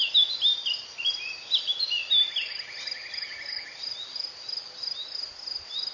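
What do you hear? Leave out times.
Crickets chirping in a steady, high, pulsing trill.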